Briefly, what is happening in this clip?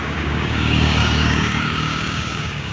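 Road traffic noise.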